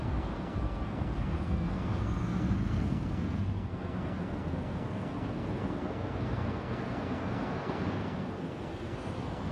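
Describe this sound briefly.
Street traffic: a steady rush of passing cars.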